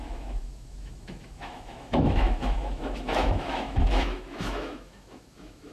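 Wooden knocks and scraping as a slab-wood trim board is shifted and pressed against the wall, with two sharp knocks about two and four seconds in.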